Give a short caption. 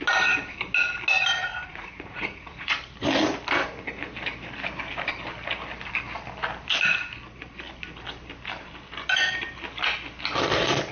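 Metal spoon clinking and scraping against a ceramic soup bowl, the clinks sometimes ringing briefly, with a few longer slurps of broth from the spoon and some chewing.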